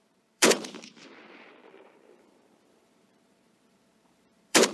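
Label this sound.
rifle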